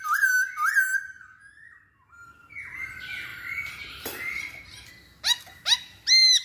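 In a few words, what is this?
laughingthrush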